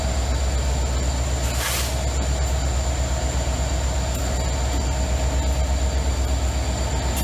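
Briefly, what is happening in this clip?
EMD SD90MAC and SD70M diesel locomotives rolling slowly past under power.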